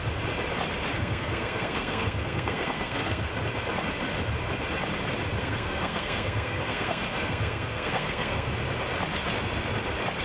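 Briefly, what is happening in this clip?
A freight train of tank cars rolling past, its wheels clacking in a steady rhythm over the rail joints under a continuous rumble.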